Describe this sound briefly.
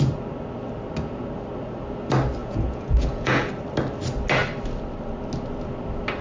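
Chef's knife cutting raw sweet potatoes into chunks on a plastic cutting board: a string of sharp, irregular knocks as the blade goes through and strikes the board.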